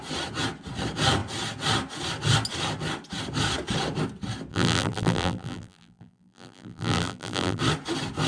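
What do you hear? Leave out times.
Hand saw cutting through a pale wooden block in quick, even back-and-forth strokes, each stroke a dry rasp of the teeth through the wood.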